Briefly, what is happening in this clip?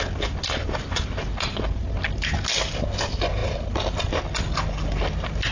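Close-miked eating: chewing with irregular sharp crackles and crunches as crisp papad is bitten and chewed along with rice.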